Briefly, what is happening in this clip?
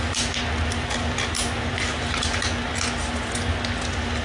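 Sheets of colored origami paper crinkling and rustling in the hands as they are creased and folded, in scattered soft crackles and clicks over a faint steady background hum.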